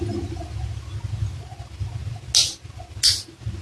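Two sharp clicks about two and a half and three seconds in, from handling the small parts of an electric kettle's auto-off switch while its rusty contacts are cleaned and adjusted, over faint handling noise.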